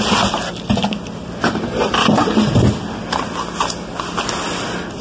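Brown-paper and plastic-wrapped packages rustling, crinkling and knocking lightly as they are handled and set down on a table. The knocks and crinkles come in the first three seconds, then it goes quieter.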